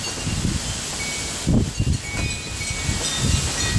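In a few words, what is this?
wind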